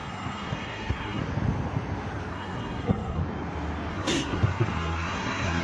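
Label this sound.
traffic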